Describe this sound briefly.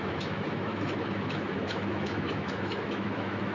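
Close-up eating sounds: irregular sharp clicks from chewing and from fingers mixing rice and curry on a brass plate, over a steady low hum.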